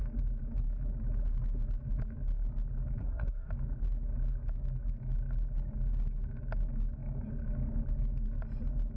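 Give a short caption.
Steady, muffled low rumble of wind and vibration on a camera riding a mountain bike down a dirt singletrack, with frequent small clicks and rattles as the bike jolts over the ground.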